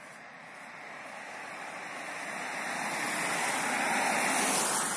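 A car driving past on a wet street: tyre hiss swelling to its loudest about four seconds in, then dropping away.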